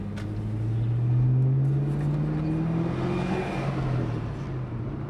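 Shelby GT500's supercharged V8 heard from inside the cabin, pulling under acceleration with its pitch rising steadily, then dropping off about three and a half seconds in as the revs fall.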